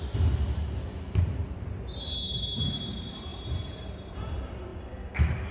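Basketball being dribbled, a run of low thumps on the court, with a high steady squeal lasting about a second starting around two seconds in.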